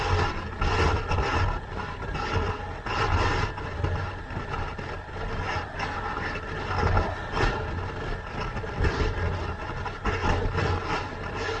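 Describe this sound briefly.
Motorcycle engine running at road speed, mixed with wind and road noise on the bike-mounted microphone. The loudness swells and eases several times.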